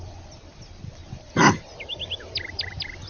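A trapped paca (gibnut) gives one short, harsh grunt about halfway through. Faint bird chirps sound in the background.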